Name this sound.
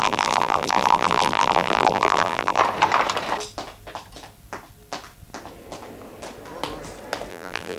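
horse hooves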